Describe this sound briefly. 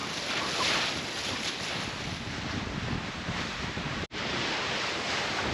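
Sea water rushing and splashing along the hull of a sailing Leopard 45 catamaran, with wind buffeting the microphone.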